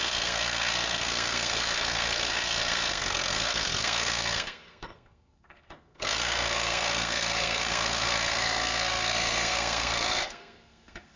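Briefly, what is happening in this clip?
Impact wrench hammering as it runs in a 7/8-inch track bar bolt.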